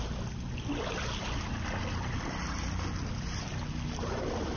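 Steady wash of sea water lapping against a rocky shore, with wind rumbling on the microphone.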